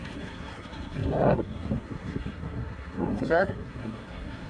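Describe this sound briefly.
Steady noise of passing street traffic, with scattered knocks and rustles from the phone being handled and carried.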